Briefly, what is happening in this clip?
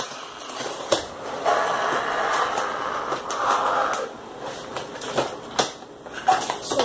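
A cardboard toy-kit box being opened by hand: scattered clicks, taps and scrapes of cardboard and plastic packaging.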